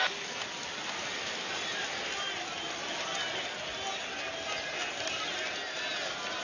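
Steady murmur of an arena crowd, with faint, indistinct voices heard through it.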